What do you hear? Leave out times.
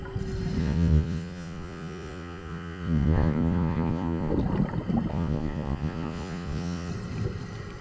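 Scuba diver breathing through a regulator underwater: long gurgling rumbles of exhaled bubbles alternate with quieter hissing inhales, a few breaths in all.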